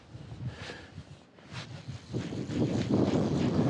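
Wind buffeting the microphone in gusts, quieter at first and growing louder a little past halfway.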